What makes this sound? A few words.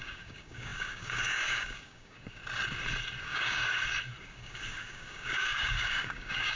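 skis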